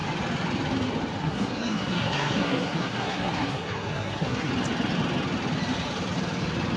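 Express train passenger coaches rolling past close by: a steady noise of steel wheels running on the rails.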